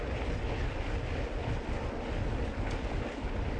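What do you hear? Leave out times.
Off-road trail vehicle running steadily while being driven over a trail, its engine mixed with a dense, rushing noise.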